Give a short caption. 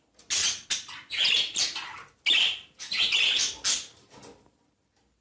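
Budgerigars chattering and warbling in bursts of rapid, high chirps, with short pauses between the bursts.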